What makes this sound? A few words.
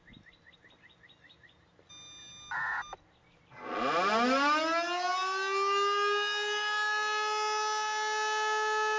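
siren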